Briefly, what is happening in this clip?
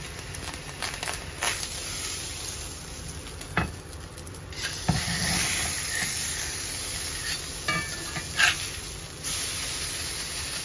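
Beef burger patty sizzling in a cast-iron skillet.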